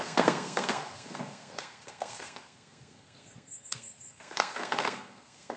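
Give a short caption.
Soft rustling and handling noises of clothing and a wired earphone cable being put in, in several short swells.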